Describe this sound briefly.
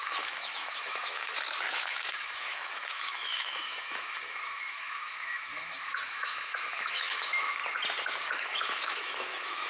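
Many birds calling with quick, high, falling chirps over a steady high hum of insects.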